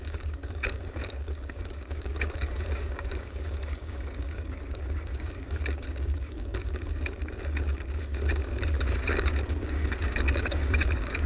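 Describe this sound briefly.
A mountain bike rolling along a dirt forest trail, with steady wind rumble on the action camera's microphone.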